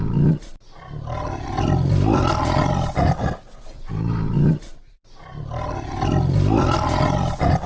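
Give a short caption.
Tiger roaring over and over.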